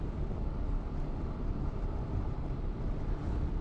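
Wind buffeting the microphone of a motorcycle rider on the move: a loud, steady low rumble of wind noise with no clear engine note above it.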